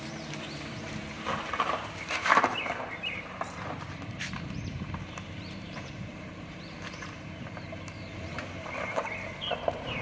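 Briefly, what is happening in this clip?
Mazda 2 hatchback's engine running low and steady as the car creeps forward at walking pace, with birds chirping now and then.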